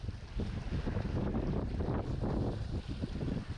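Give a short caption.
Heavy wind buffeting the microphone over sea surf washing against jetty rocks, with a few louder washes of surf now and then.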